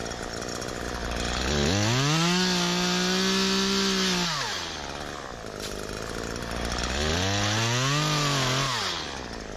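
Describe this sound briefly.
Stihl MS 150 top-handle two-stroke chainsaw running at idle.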